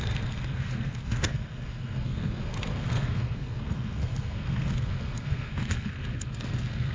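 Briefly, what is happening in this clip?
Mountain bike being ridden over a trail.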